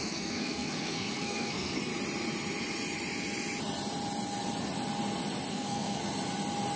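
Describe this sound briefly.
Steady whine and rushing noise of a jet turbine running.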